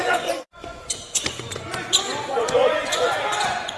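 Basketball bouncing on a hardwood court during live play in a hall with no crowd, with players' voices calling out. The sound drops out for a moment under a second in.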